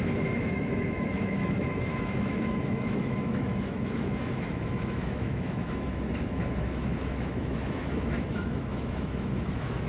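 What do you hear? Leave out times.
Freight train of intermodal container wagons, hauled by an electric locomotive, approaching and passing close by.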